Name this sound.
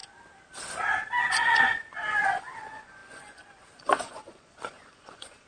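rooster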